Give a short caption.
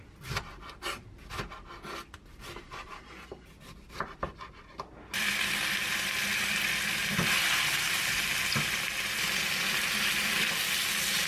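A knife slicing a tomato on a wooden cutting board, a run of soft irregular cuts.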